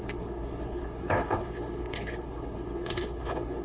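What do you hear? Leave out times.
Glass candle jars being handled and set down on a countertop: several short, light knocks and clinks at irregular intervals.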